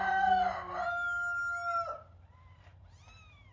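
A rooster crows once, a long held call of about two seconds that cuts off sharply, with kittens' high, rising-and-falling meows over and after it.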